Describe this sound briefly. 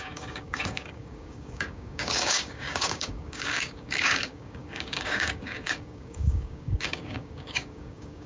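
Small plastic pieces of a Licca-chan toy kitchen set being handled and set down.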